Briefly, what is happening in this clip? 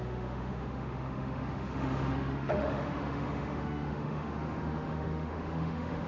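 City street traffic.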